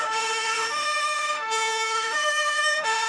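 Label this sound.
siren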